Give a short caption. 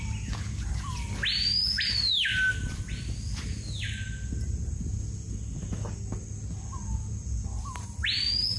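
A bird giving loud whistled calls.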